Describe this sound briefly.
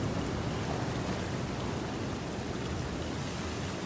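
Ocean surf washing and breaking against rocky shore in a continuous rushing wash.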